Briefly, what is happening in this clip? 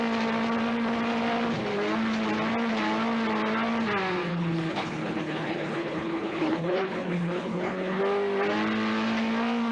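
Rallycross car engine running hard.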